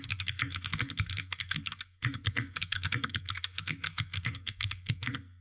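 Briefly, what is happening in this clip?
Fast typing on a 60% mechanical keyboard with Kailh BOX Thick Click Jade clicky switches, in a carbon fiber plate and weighted aluminium case.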